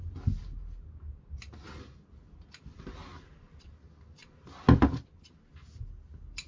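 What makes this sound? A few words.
scissors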